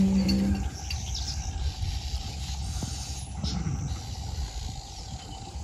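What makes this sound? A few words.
sheep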